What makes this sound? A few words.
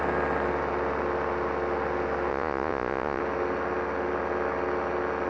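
paramotor engine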